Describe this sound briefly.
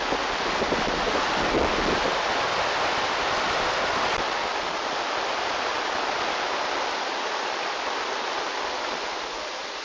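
Heavy rain pouring down in a steady loud hiss, with floodwater running through the street.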